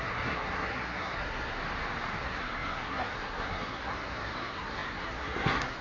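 Hail and rain falling steadily on the street, a dense, even patter, with one sharp knock near the end.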